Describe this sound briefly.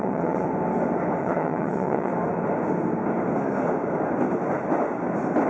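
Interior running noise of a diesel railcar travelling at speed: a steady rumble of wheels on rail and the engine, with faint whining tones.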